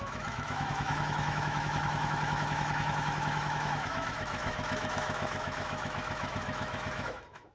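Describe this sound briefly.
Electric sewing machine stitching a seam down a folded fabric strip. After a few faint clicks.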